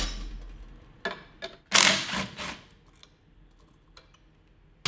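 Metal parts clinking and clattering against each other: a steel sprocket and its bolts and nuts being handled on a mini bike wheel hub. Several sharp clatters, the loudest about two seconds in and another about five seconds in, with light ticks between.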